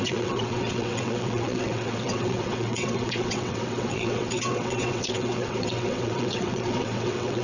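Chopsticks tapping and scraping in a ceramic bowl, giving faint scattered clicks about once a second, with quiet chewing of noodles, over a low steady hum.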